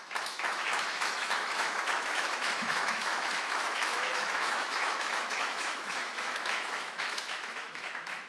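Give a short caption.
Audience applauding.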